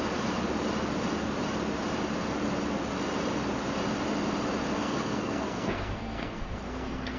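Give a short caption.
Diesel engine of a John Deere 310SJ backhoe loader running steadily, heard close from the operator's seat.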